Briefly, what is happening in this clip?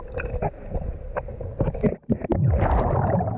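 Muffled underwater water noise heard through an action camera's underwater housing while a spearfisher swims.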